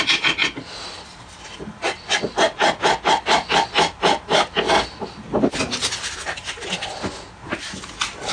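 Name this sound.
file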